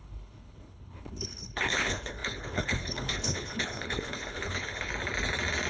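Cats scrambling and pouncing after a laser dot on a marble floor: a dense run of clicking, clattering and scraping on the hard tiles, starting about one and a half seconds in and stopping suddenly about four seconds later.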